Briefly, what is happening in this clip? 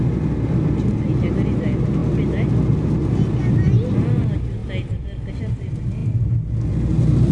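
Road noise heard inside a moving car's cabin on a wet highway.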